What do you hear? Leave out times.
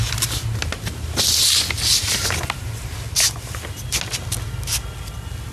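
Sheets of printed paper rustling and crinkling as pages are handled and turned, in a run of short crisp swishes and clicks.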